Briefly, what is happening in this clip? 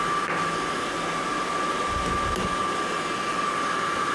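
Steady high electrical whine with a faint hiss from the powered laser engraver setup.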